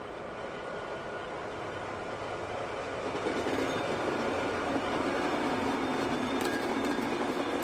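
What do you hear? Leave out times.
DR class 118 (V 180) diesel-hydraulic locomotive running past with no train.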